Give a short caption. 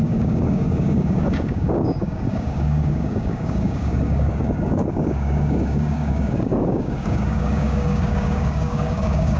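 1979 Jeep CJ7's engine running hard as it spins donuts in loose dirt.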